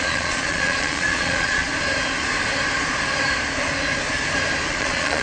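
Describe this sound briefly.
Approaching diesel freight train sounding its horn.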